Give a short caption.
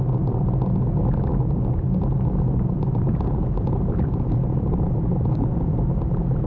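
Steady low rumble of wind and road noise from a moving e-bike.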